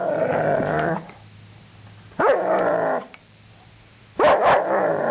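Airedale terrier giving three drawn-out, pitched barks, each about a second long with a short pause between them.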